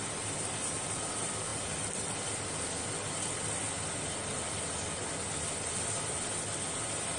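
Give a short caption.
Steady background hiss with a low hum, unchanging throughout, and no distinct sounds from the surgery.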